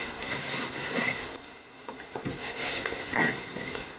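Wooden rolling pin rolling and rubbing over pasta dough on a floured marble countertop, with one short louder knock about three and a half seconds in.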